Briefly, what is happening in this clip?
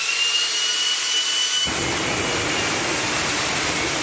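Handheld electric power cutter spinning up with a rising whine.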